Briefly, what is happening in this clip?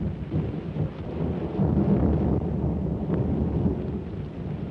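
Heavy storm surf breaking against rocks.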